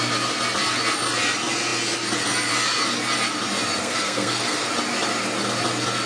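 Sliding table saw running steadily and cutting a large sheet of white melamine-faced board as it is fed past the blade.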